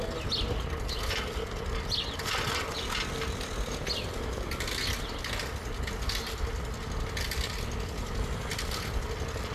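Bicycle on the move along a paved path: a low rumble of tyres and wind, with irregular clicks and rattles from the bike and a faint steady hum.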